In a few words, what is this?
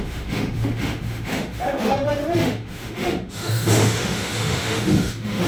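hand saw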